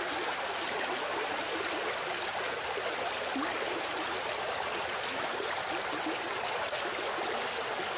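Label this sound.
stream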